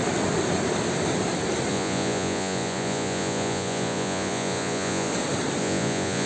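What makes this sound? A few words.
ocean waves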